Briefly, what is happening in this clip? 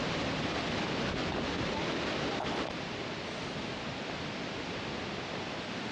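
Steady rushing of a creek waterfall, an even hiss of water with no rhythm.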